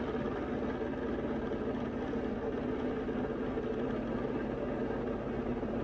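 Diamond DA40's piston engine and propeller droning steadily inside the cabin at reduced approach power.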